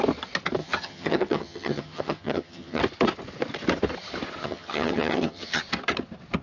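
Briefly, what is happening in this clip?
Hard plastic rear cargo trim panel of a Jeep Wrangler JL being pried and flexed away from its retaining clips, giving a dense, irregular run of clicks, creaks and small knocks.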